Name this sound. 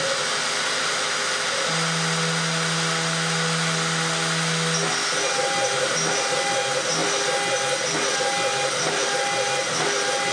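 CNC router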